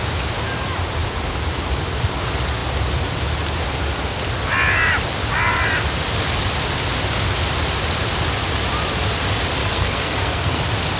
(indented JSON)
{
  "title": "Tempelhofer Feld, Berlin, Deutschland - early autumn, light wind",
  "date": "2018-10-03 16:50:00",
  "description": "place revisited, warm early autumn afternoon, light breeze in the poplars\n(Sony PCM D50, DPA4060)",
  "latitude": "52.48",
  "longitude": "13.40",
  "altitude": "42",
  "timezone": "Europe/Berlin"
}